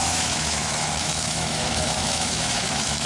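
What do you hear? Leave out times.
An engine running steadily, a continuous drone that holds an even pitch throughout.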